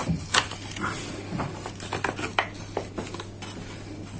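Foil lid being peeled back off an aluminium food tray of beef meatballs, giving faint, irregular crinkling and small crackles.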